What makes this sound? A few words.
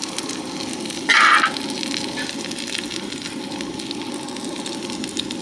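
frying meat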